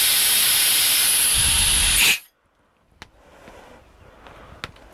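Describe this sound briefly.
Compressed air hissing from an air-gun nozzle pushed into a fishing buoy's one-way valve, inflating the buoy.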